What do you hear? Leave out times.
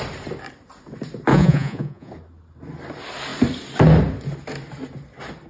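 A heavy cardboard-boxed tool case being handled: cardboard rustling and scraping with four dull thumps.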